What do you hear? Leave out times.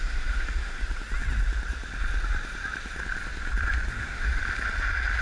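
Wind rumbling on the microphone of a camera carried by a moving skier.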